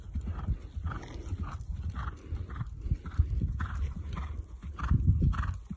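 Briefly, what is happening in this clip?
Horse landing from a small jump and cantering on over grass.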